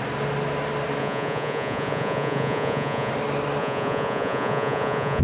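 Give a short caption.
HolmesAir "The Circulator" HF-30TF box fan running with its grille rotating: a steady rush of air over a steady motor hum.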